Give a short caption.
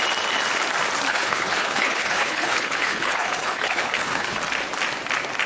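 Audience applauding steadily.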